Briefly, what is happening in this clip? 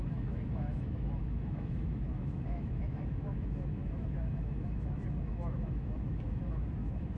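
Steady low roar inside the cabin of an Airbus A319 airliner, its engines and the rushing airflow heard from a window seat over the wing as it descends. Indistinct passenger voices murmur underneath.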